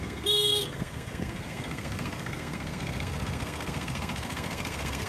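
Riding a motorbike through town traffic: steady engine and road rumble, with one short vehicle horn honk about half a second in.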